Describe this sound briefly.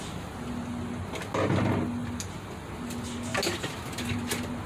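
Screwdriver work inside a refrigerator's freezer compartment: light clicks and knocks of the tool on screws and metal parts.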